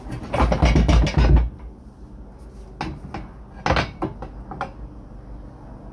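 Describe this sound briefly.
Wooden mangle rollers and their metal axle ends knocking and rattling against the cast-iron frame as they are worked loose and lifted out.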